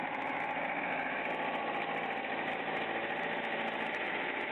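Engine of a GAZ-66 cab-over army truck running steadily as the truck drives slowly forward.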